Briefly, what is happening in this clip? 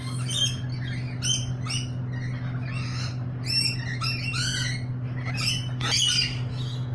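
Lorikeets giving short, shrill screeching calls again and again.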